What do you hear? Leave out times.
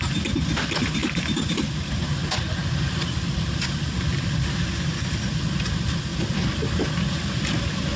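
Steady low machinery hum in a heavy-repair workshop.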